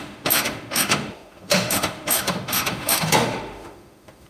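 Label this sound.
ratchet wrench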